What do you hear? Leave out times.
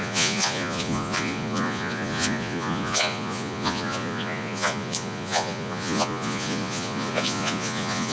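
Homemade white slime being pressed and poked by hand, giving off irregular sharp clicks and pops over a steady low hum.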